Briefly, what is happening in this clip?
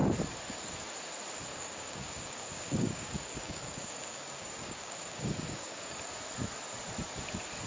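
Insects droning in one steady, high, continuous chorus.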